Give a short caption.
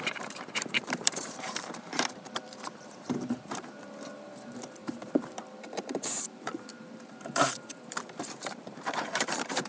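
Electrical cables being pulled and handled through a boat's storage compartment: irregular rustling, scraping and clicks, with a few sharper knocks.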